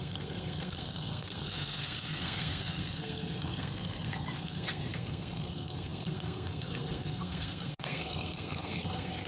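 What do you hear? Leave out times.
Beef steaks sizzling on a hot flat steel griddle: a steady frying hiss that jumps in level abruptly a few times.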